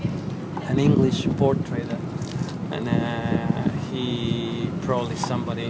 Monte Alegre, Valparaíso, Chile - ghost
restaurant owner talking about hearing ghost
Región de Valparaíso, Chile, 3 December 2014, ~15:00